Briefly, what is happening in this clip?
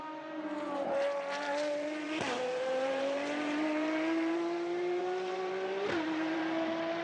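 Ferrari XX-programme track cars' V12 engines accelerating hard, the pitch climbing through each gear and dropping sharply at every upshift. Several cars follow one another, so the runs of upshifts overlap.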